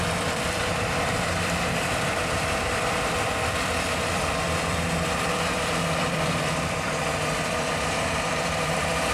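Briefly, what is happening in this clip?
Engine of a rail track-laying work train running steadily as it moves slowly along the track, its low engine note shifting slightly in pitch now and then.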